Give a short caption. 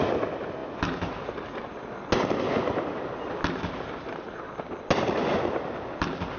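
Miracle Fireworks 'Red, White & Boom' 40-shot aerial cake firing shot after shot.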